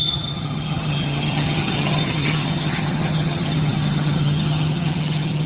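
A motor vehicle's engine running steadily as it drives along a street, growing a little louder about halfway through. A short high beep sounds just after the start.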